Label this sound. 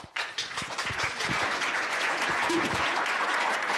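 audience applause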